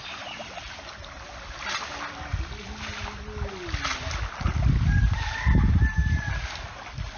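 A rooster crowing, one long call about two-thirds of the way through, with another bending call a little before it. Loud low rumbling noise comes in bursts at the same time and is the loudest sound.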